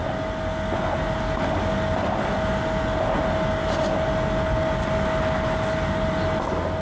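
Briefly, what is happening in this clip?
A locomotive-hauled train of double-deck passenger coaches running past on the track.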